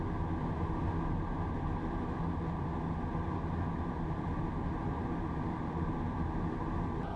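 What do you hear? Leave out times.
TIG welding arc on stainless steel sheet.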